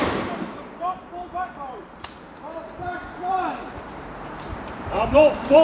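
The echo of a musket shot dies away among the trees at the start, followed by distant men's shouts and one sharp crack about two seconds in. Nearer men's voices shout near the end.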